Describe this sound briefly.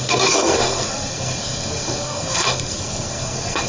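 A spatula stirring and scraping vegetable Maggi noodles around a steel pot.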